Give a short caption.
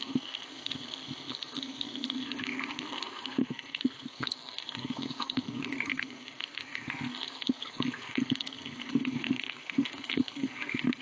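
Underwater sound picked up by a camera held below the surface: muffled sloshing and gurgling water with many sharp clicks and crackles scattered throughout.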